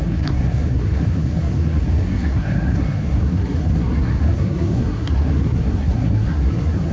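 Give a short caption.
Steady low rumble of a jet airliner heard from inside the cabin as it taxis: engines running and wheels rolling, with two faint clicks.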